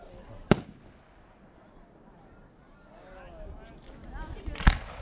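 Aerial firework shells going off: a sharp bang about half a second in and a louder one about four and a half seconds in.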